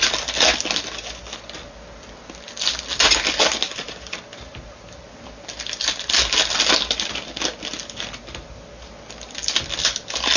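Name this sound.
plastic wrapping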